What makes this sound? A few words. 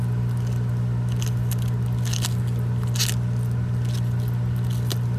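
tortoise eating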